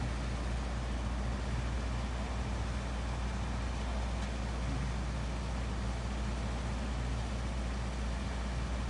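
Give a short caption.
Mister Softee ice cream truck's engine idling while parked, a steady low hum that does not change.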